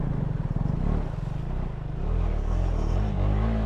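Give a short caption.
Motorcycle being ridden on the road: its engine running under way, under a heavy, continuous wind rumble on the camera microphone.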